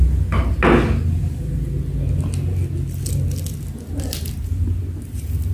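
Crispy fried wonton wrapper crackling as a cut, noodle-filled roll is pulled apart by hand, with one sharper crunch about half a second in and faint crackles after.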